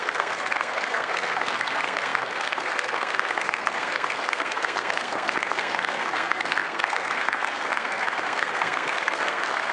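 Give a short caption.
A large crowd applauding steadily in a long ovation, with a faint call or two above the clapping.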